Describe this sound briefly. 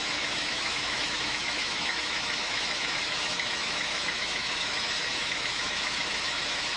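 Sawmill band saw running steadily and ripping a large mahogany timber lengthwise.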